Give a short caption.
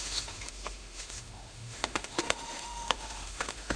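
Scraping and crunching of someone moving over clear black lake ice, with many short sharp clicks.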